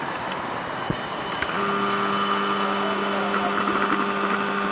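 Electric city tram running close by over street noise: from about one and a half seconds in, a steady low hum with a higher whine above it. It cuts off suddenly just before the end.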